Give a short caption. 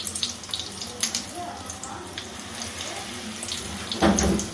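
Besan-battered boiled egg pakoras deep-frying in hot oil on a low flame: a steady sizzle full of small crackles and pops.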